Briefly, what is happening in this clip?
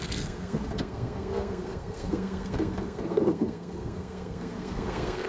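A large cluster of honeybees buzzing around an exposed wild comb: a steady, dense hum. Short knocks and scrapes sound over it as a knife cuts through the comb.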